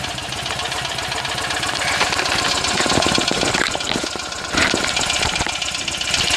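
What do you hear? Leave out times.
A freshly rebuilt BSA A65 650 cc parallel-twin engine idling steadily while warm.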